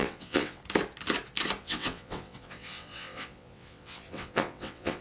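Kitchen knife chopping hot chili peppers on a plastic cutting board: quick, even strokes at about five a second. They stop about halfway through, and softer scraping follows, then a single knock near the end.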